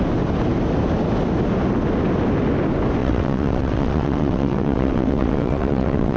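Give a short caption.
Steady road and wind noise from riding in a moving vehicle, with wind buffeting the microphone.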